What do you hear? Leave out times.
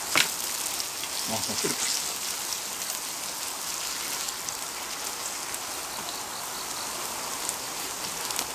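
Oil sizzling steadily under grated pumpkin pancakes frying on a cast-iron cauldron-lid griddle, with a few sharp clicks of the spatula on the lid.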